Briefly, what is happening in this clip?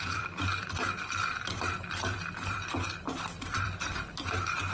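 Raw peanuts dry-roasting in a small nonstick pan, stirred with a wooden spatula.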